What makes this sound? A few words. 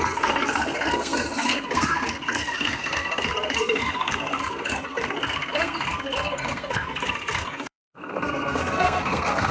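tractor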